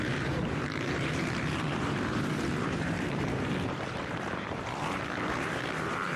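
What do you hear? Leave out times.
Several off-road motorcycle engines revving as they race across sand, a continuous buzz that swells and eases as the bikes pass.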